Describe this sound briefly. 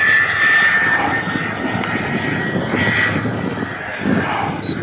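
Kingtech K80F turbine of an RC model jet in flight: a high whine over a rushing noise, fading steadily as the jet flies away.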